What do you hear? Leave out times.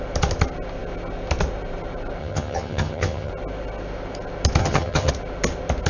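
Typing on a computer keyboard: scattered key clicks in short runs.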